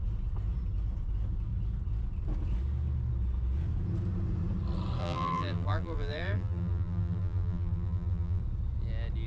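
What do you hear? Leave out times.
Cammed, Procharger-supercharged 5.4-litre two-valve V8 in a 1999 Mustang GT idling and rolling at low speed, with a steady deep rumble.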